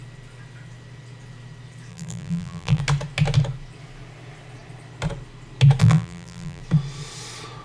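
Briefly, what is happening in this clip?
Computer mouse and keyboard clicks.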